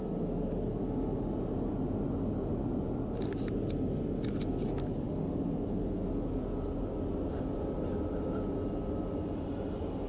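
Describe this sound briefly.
Steady low rumble of an airliner's cabin noise in flight, heard inside the aircraft lavatory.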